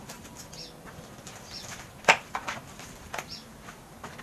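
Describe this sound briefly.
A small blade cutting and tearing the plastic wrapping and tape of a parcel: rustling with sharp snaps and clicks.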